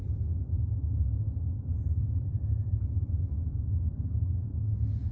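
Steady low rumble of a car driving along a road, heard from inside the car.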